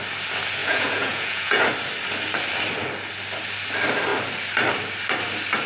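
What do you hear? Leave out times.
Black chickpeas and onions sizzling in oil in a kadhai, stirred with a metal spoon that clinks and scrapes against the pan again and again.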